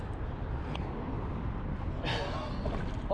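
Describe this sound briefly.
Wind buffeting the microphone: a steady low rumble.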